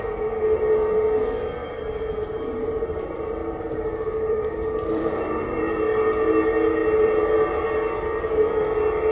Lithuania, Kulionys post-folklore band Sen Svaja
post-folklore band Sen Svaja performing at the 30 m height astronomy tower